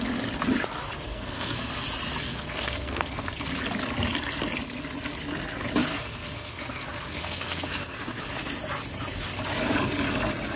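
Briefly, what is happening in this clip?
Water from a garden hose pouring and splashing into a plastic tub while aquarium parts are rinsed under the stream.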